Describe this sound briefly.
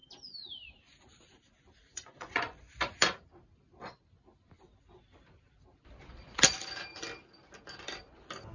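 Aluminum rods knocking on a wooden slat table as they are handled.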